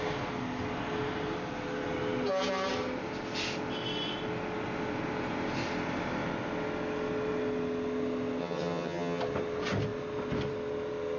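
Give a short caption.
Diesel engines of a Volvo crawler excavator and a Scania truck running steadily under load with a droning hum, as the excavator's bucket pushes the low-loader stuck in the soggy meadow.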